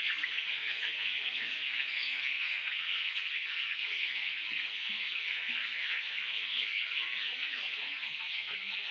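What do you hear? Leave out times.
A large flock of young chickens in a crowded poultry shed, many birds peeping and cheeping at once in a steady, dense, high-pitched chorus.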